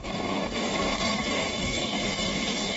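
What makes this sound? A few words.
human breathing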